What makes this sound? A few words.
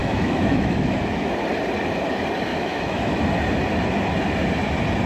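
freight train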